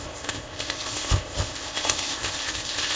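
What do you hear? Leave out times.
Plastic bubble-wrap mailer and clear plastic wrapping crinkling and crackling as they are handled and peeled open, with a few knocks from cardboard boxes being set down on a wooden table.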